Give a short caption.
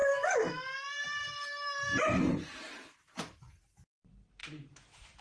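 A dog howling.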